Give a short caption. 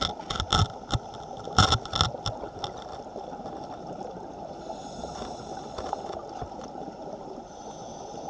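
Underwater sound on a scuba dive in a strong current.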